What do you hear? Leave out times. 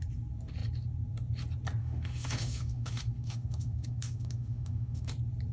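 Foam adhesive squares being peeled off their paper backing and handled, used to raise an embellishment off the page: scattered small crackles, clicks and paper rustles.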